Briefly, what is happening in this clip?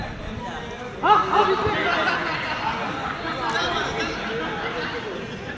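A football being kicked on an artificial turf pitch, with scattered sharp thuds, among players shouting to each other.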